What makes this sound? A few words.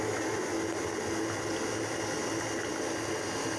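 stand mixer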